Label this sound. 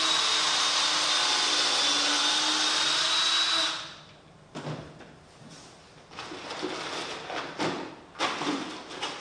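drill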